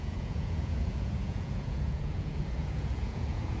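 Town-centre road traffic: a steady low engine rumble from nearby vehicles, among them a coach on the road beside the square.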